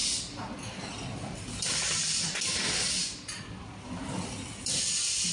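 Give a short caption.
Packing-line workshop noise: metal conduit bodies knocking and clattering as they are handled, with repeated short bursts of hiss and rustle.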